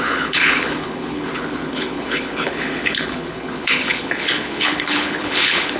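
A person chewing food, with a few short sharp clicks and crunches scattered through.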